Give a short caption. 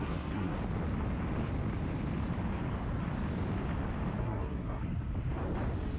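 Steady, loud wind rush on the rider's helmet microphone on a moving motorcycle, with the motorcycle running and road noise underneath.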